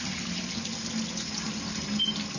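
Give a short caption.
Kitchen tap running into a metal pot of rice in a stainless steel sink while a hand swishes and rubs the grains in the water, washing them.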